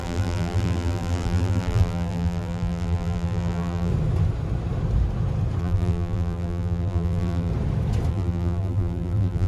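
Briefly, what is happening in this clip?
Truck engine running steadily while the truck drives slowly, heard from inside the cab as a continuous low rumble with road noise.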